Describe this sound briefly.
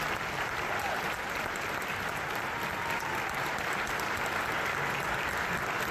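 A school concert band's final chord dying away in the hall's reverberation.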